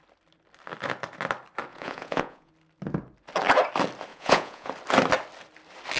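Bubble wrap being handled and pulled open by hand, crinkling and crackling in irregular bursts, louder and denser in the second half after a short pause.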